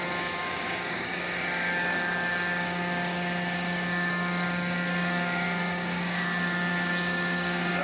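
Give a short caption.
Okuma Multus B400-W CNC lathe running under power: a loud, steady hum from its pumps, motors and cooling fans, with one strong low tone and a stack of higher tones above it.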